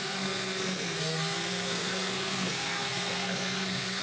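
RIDGID wet/dry shop vacuum running steadily, drawing air through its long hose.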